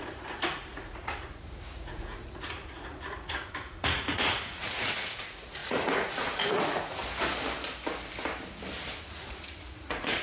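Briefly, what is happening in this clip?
Brass plumbing fittings and valves clinking and knocking as they are handled, set down on a tiled floor and picked through in a plastic crate.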